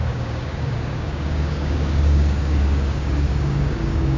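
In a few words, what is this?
rumble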